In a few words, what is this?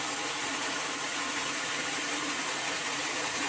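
band sawmill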